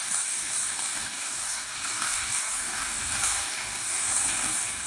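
Baby octopuses sizzling in a frying pan: a steady hiss with a few faint crackles.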